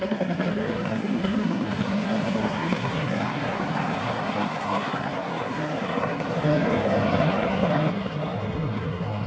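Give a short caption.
Bell 205 helicopter (civilian UH-1H Huey), flying past at low height after takeoff: its two-blade main rotor beats steadily over the running turbine engine.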